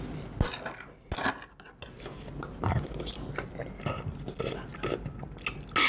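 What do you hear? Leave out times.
A metal spoon clinking and scraping against a ceramic bowl of rice in seaweed soup, in scattered sharp clicks, mixed with close-up eating sounds.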